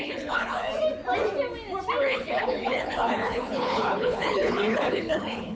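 Several people chattering at once, voices overlapping with no single clear speaker.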